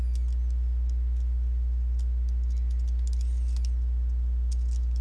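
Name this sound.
packet radio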